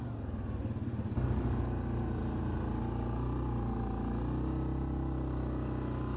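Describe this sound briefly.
2019 Yamaha Kodiak 700 EPS ATV's single-cylinder engine running while the quad is ridden along a trail, its pitch rising and falling with the throttle.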